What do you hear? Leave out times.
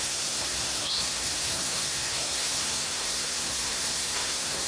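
Steady hiss of tropical forest ambience.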